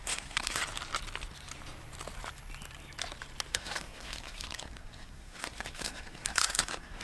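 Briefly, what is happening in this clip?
Leafy garden greens, bok choy and mustard, rustling and snapping as they are picked by hand: a run of irregular crisp crackles and small tearing sounds.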